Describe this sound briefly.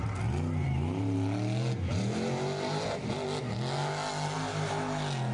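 Monster truck engine revving hard, its pitch rising and falling several times as the throttle is worked.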